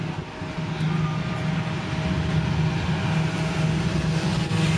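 Steady low drone of road traffic, an engine hum that holds level without breaks.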